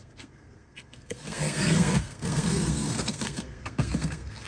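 Utility knife slicing through the packing tape on a cardboard box, a scraping, rubbing sound that starts about one and a half seconds in.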